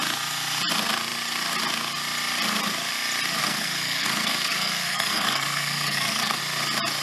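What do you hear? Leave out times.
Small electric motor of a Unimat 1 toy machine running with an end mill cutting into a softwood block, a scratchy cutting noise over the motor's whine, its pitch wavering up and down as the cut loads it.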